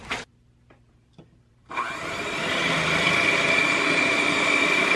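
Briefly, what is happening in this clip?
Electric hand mixer running steadily with a whine, its beaters whipping fresh cream in a glass bowl.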